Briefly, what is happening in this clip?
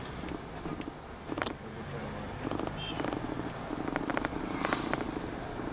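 Car engine and road rumble heard from inside the moving vehicle.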